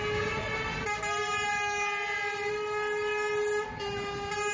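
Truck air horns blaring continuously as the lorries pass, a steady multi-note chord with a second horn bending up and down in pitch, and a brief dip just before the end.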